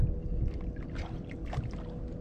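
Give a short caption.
A hooked bass being fought and landed beside a kayak: water splashing in bursts, with knocks and clicks of tackle against the hull and a faint steady hum underneath.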